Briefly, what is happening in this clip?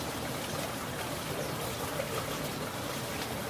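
Birds chirping over a steady rush of running water.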